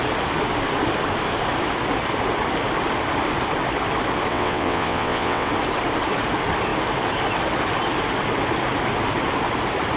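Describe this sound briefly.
Water of a shallow, rocky stream rushing steadily over stones.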